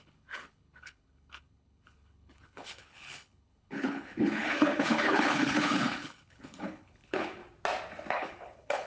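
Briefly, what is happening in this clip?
Books, notebooks and papers being handled in a plastic storage box: a string of short knocks, rustles and scrapes.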